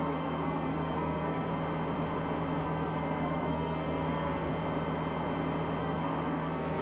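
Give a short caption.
Steady hum of the tow truck's engine idling, heard from inside the cab.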